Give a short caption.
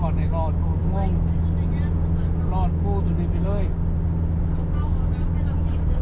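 Steady low road and engine drone of a car at highway speed, heard from inside the cabin.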